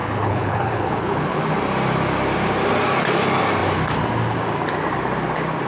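Steady background hum and hiss, like a fan or distant traffic, broken by four short, sharp clicks in the second half.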